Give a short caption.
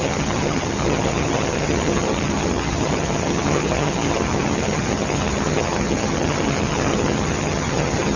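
A stream in spate pours over rocks in rapids and a small waterfall.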